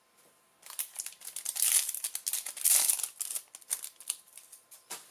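Foil Yu-Gi-Oh booster pack wrapper crinkling in a run of irregular crackles as it is handled and opened and the cards are slid out.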